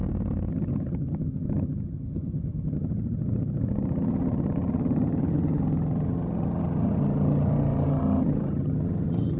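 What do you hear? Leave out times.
Triumph Scrambler 1200 XC's parallel-twin engine and exhaust, heard from the rider's seat while riding in traffic.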